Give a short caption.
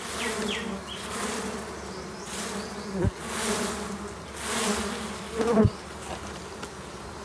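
A cluster of dwarf honey bees buzzing steadily as a low hum over their open comb.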